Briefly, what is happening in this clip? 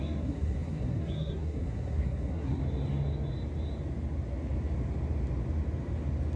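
Diesel railcar train idling at the platform, a steady low engine rumble, with short high-pitched tones coming and going.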